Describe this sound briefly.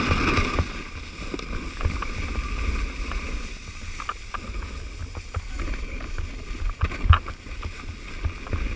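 A sledge sliding fast over snow: a steady hiss and scrape with scattered knocks from bumps, plus wind rushing over the camera's microphone.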